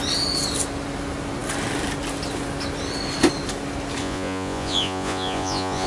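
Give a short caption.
Eurasian tree sparrows giving short, scattered chirps.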